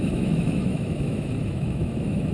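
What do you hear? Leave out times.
Steady rush of airflow buffeting the microphone of a camera on a hang glider in flight.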